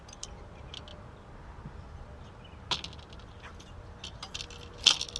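Handling noise from fishing gear in a boat: scattered clicks and knocks with a light metallic rattle, the loudest about four and a half seconds in, over a low steady rumble.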